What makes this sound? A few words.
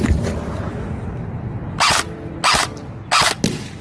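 airsoft rifle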